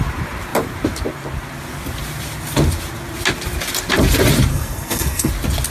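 Knocks, thumps and rustling of firefighters' turnout gear and webbing as a downed firefighter is hauled up onto a wooden platform, with the heaviest thump a little past the middle. A low steady hum runs underneath.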